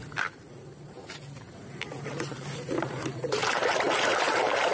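A few light clicks from handling a plastic toy dump truck, then, about three and a half seconds in, a hand swishing and sloshing through soapy foam and water in a basin.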